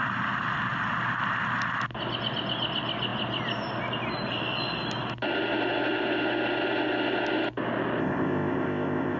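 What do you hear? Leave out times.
A Pictek HP007B white noise machine's small speaker playing its recorded sounds one after another, turned up.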